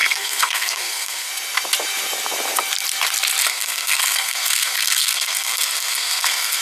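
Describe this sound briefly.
Clinks, knocks and rattles of a plastic bucket, water jug and tools being handled while mixing ceramic glaze.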